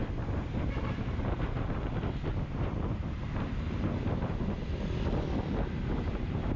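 Steady wind noise rushing over the camera microphone of a Honda ADV160 scooter riding at about 40 km/h, a heavy low rumble that masks the engine.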